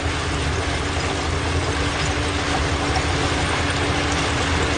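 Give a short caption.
A bulldozer's diesel engine running steadily under a continuous dense mechanical rattle, with a strong low engine hum beneath.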